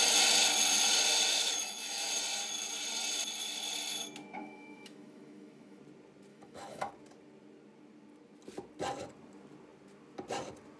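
A hand-forged steel stonemason's tool being dressed: a harsh, loud rasping of metal for about four seconds, then it drops away and a few separate short scraping strokes follow.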